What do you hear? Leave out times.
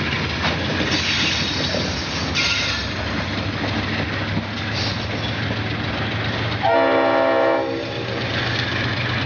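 Freight train rolling past with wheels clattering over the rail joints and a steady low diesel rumble.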